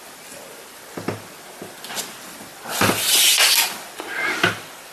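Handling noise of a camera shoulder strap being threaded onto a Sony Alpha a6300's strap lug: a few light clicks, then a louder rustling swish with a sharp click as the strap is pulled through about three seconds in, and a last rustle and click near the end.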